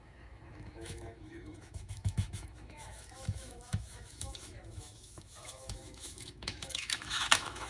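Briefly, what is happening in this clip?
Paper being handled: a few soft taps against the table.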